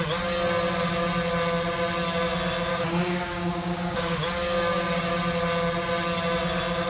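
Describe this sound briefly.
Steady hum of a multirotor drone's propeller motors, one constant pitch with small wavers.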